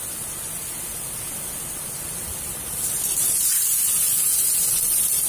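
Egg-dipped pathiri sheet sizzling in a hot oiled kadai: a steady hiss that swells about two and a half seconds in as the sheet is laid over the filling and pressed onto the pan.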